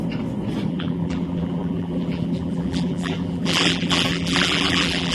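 Plastic shopping bag rustling and crinkling as hands reach into it, starting about three and a half seconds in, over a steady low hum.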